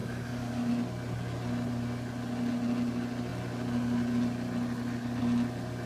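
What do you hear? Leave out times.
CatGenie self-washing cat box running its wash cycle: a steady motor hum.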